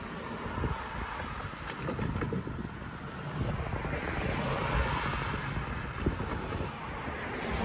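Road traffic driving through the crossing, with tyre and engine noise swelling as a car passes about halfway through. Wind buffets the microphone throughout.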